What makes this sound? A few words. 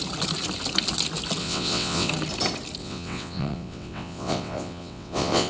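liquid pouring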